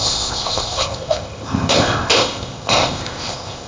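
Clear plastic set square being slid across drawing paper on a drafting board and lifted away: a soft scrape, then a few clicks and knocks, the sharpest about three seconds in.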